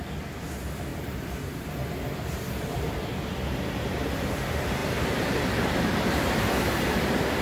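Ty2 steam locomotive (a 2-10-0 freight engine) running slowly past at close range, its rumble and hiss growing steadily louder as it nears. A steady hum sets in near the end.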